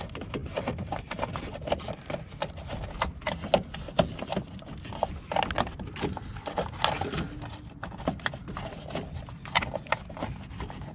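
Irregular light plastic clicks and scrapes as fingers press on and work at the latch of a plastic relay-box cover in a Nissan Versa's engine bay, releasing it.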